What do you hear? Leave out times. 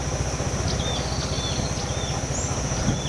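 Small wooden motorboat's engine running steadily while under way.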